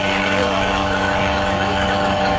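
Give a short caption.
Electric rotary vacuum pump running steadily with a low hum, pulling a vacuum on a newly installed split air conditioner's refrigerant lines.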